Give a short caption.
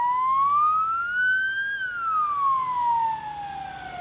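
Ambulance siren in a slow wail.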